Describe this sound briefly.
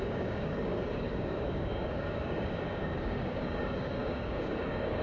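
The two Pratt & Whitney JT8D turbofans of a McDonnell Douglas DC-9-15(F) running at low power as it taxis.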